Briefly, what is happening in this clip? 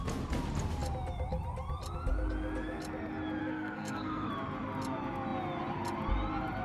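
Emergency vehicle siren wailing.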